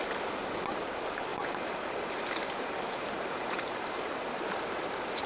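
Steady rush of river water flowing around a wading angler, with two sharp clicks about a second and a half and one and a half seconds in.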